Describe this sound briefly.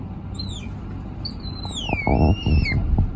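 High-pitched squeaky animal calls, each sliding down in pitch, coming in short runs over a steady low rumble.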